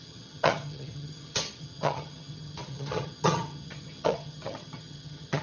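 Utensils knocking against dishes: about seven sharp clinks at uneven intervals.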